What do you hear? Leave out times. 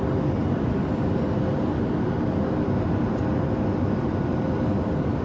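Airliner cabin noise: a steady rush of air from the overhead air-conditioning vents over the aircraft's low, even flight hum, with faint steady tones running through it.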